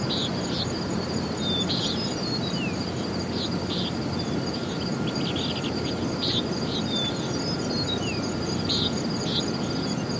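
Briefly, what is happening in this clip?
Outdoor dawn ambience: insects trilling in a steady, high, pulsing drone.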